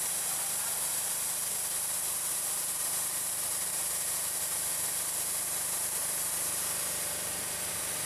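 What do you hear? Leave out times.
DJI Agras T40 agricultural spraying drone flying with a steady whir of its rotors, carrying a load of granular fertilizer.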